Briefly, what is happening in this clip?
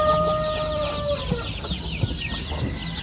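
Chickens clucking.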